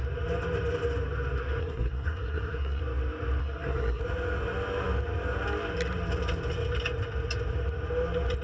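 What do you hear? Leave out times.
Renault Clio Sport 2.0 182's four-cylinder engine at racing pace, heard loud from inside the cabin, its revs climbing and dropping again and again through gear changes and braking, with a few sharp clicks along the way.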